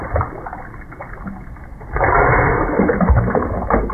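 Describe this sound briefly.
A border terrier snapping and lapping at a jet of water from a garden hose.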